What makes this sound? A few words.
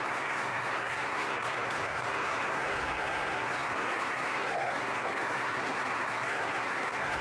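applause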